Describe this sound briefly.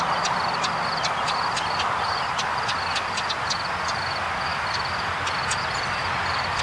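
Outdoor ambience: a steady distant rumble, with a rapid high pulsing note repeating throughout and several bursts of quick, high chattering bird calls.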